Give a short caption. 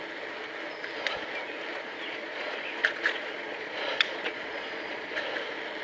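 Steady rushing noise of a bicycle ride as picked up by an action camera's microphone: tyres on the road and moving air.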